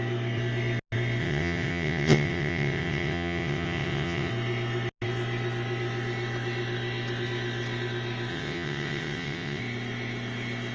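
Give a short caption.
Electrically powered HOHM driving-school chassis model running with a steady electric hum.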